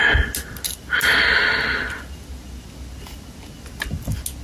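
A man's breathy sigh about a second in, lasting about a second, after a brief murmur at the start. Faint small clicks of a bit driver against a folding knife's screw follow.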